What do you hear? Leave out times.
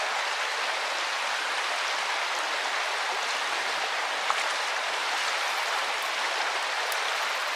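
Shallow, clear stream running steadily over a gravel and cobble bed, an even rush of moving water with no change through the whole stretch.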